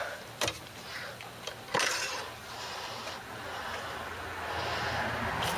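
Light handling sounds at a riding mower's engine as the yellow plastic oil-fill cap and dipstick are worked for an oil check: a small click, then a sharper click about two seconds in, followed by a soft rustle that slowly grows.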